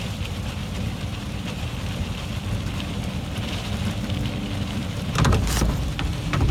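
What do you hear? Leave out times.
Steady rushing hiss of loose-fill insulation being blown through a large corrugated hose and pattering onto the attic floor.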